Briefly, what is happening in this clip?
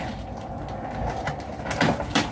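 Packing tape and cardboard of a shipping box being cut and pulled open: irregular clicks and crackles.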